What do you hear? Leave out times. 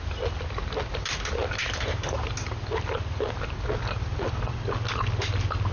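Close-up chewing of a mouthful of crunchy pork sai tan (spicy pork-tube salad): irregular crisp crunches and wet mouth clicks. A steady low hum runs underneath.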